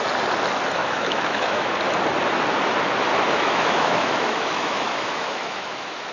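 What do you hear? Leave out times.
Sea surf breaking and washing up a sandy beach.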